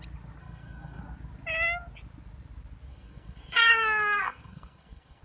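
A cat meowing twice: a short meow about one and a half seconds in, then a longer, louder meow with a slightly falling pitch about three and a half seconds in.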